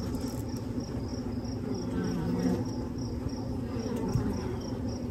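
Honeybees buzzing faintly on a comb frame lifted from an open Layens horizontal hive: a soft, wavering hum.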